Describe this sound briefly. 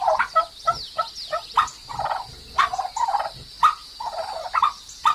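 Domestic turkeys gobbling.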